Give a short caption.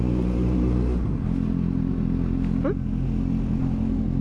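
Suzuki GSR750's inline-four engine running at low speed.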